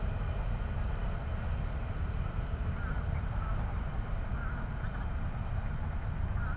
21:03 Berlin, Buch, Moorlinse - pond, wetland ambience
Deutschland, 3 October 2021